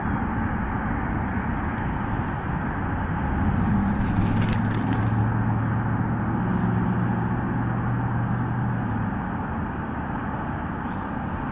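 Bald eagle's wings flapping as it lands on its stick nest: a rapid series of wingbeats lasting about a second and a half, about three and a half seconds in, over a steady low hum.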